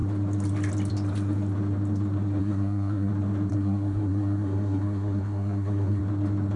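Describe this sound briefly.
Electric potter's wheel running at a steady speed, an even motor hum, with faint wet sounds of hands working the spinning clay.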